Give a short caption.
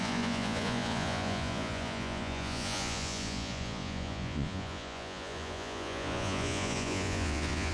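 Street traffic on a wet road.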